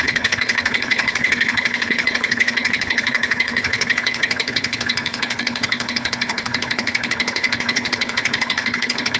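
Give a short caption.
Small gamma-type Stirling engine with half-inch cylinders and a steel flywheel running steadily, its linkage making a fast, even ticking clatter.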